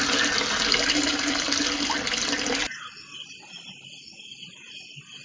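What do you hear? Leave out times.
Water running from a small hose nozzle and splashing over a toy tractor, with a steady low hum beneath.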